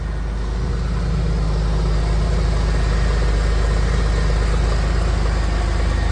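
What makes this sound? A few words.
car engine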